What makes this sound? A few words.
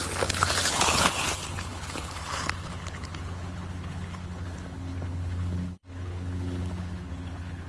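footsteps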